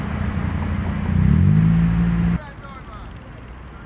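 A car driving past close by, its engine hum rising in pitch and growing louder about one and a half seconds in, then cut off abruptly a second later, leaving a much quieter background.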